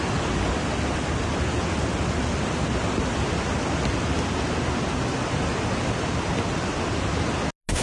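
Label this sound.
floodwater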